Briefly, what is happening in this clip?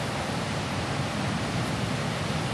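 Steady rush of a fast-flowing river carrying broken ice during the spring ice breakup.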